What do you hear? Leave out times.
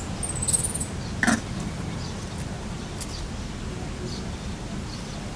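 Brief high squeaks from a baby long-tailed macaque.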